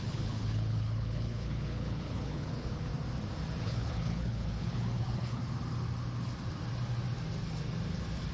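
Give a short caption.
A motor vehicle engine running steadily with a low hum, amid street traffic noise.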